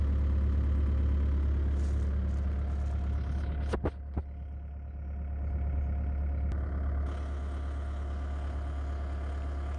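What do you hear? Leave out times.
Diesel engine of a 2006 Bobcat 331G mini excavator idling steadily.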